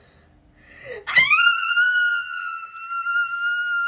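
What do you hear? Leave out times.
A woman's high-pitched mock-crying wail.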